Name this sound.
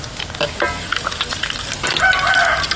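cooking utensils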